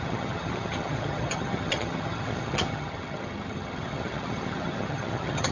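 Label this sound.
hand tools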